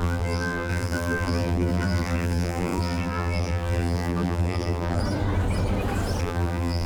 Maybachufer, Berlin, Deutschland - market walk
Soundscapes in the pandemic: walk over Maybachufer market, sunny afternoon in early spring, normally (and as you can hear from the many recordings around) this would be a crowded and lively place. not so now, almost depressed.
(Sony PCM D50, Primo EM172)